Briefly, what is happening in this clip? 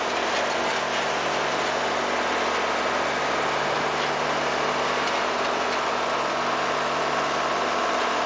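Ingram three-drum smooth steel-wheel asphalt roller's engine running steadily as the roller travels slowly.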